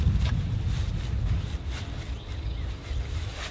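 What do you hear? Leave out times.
Wind buffeting the microphone outdoors, a fluctuating low rumble, with light rustling as a folded car sunshade is handled and pushed into its pouch.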